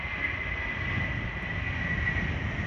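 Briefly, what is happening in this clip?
Jetstar Airbus A320's jet engines at takeoff power as the airliner rolls and lifts off.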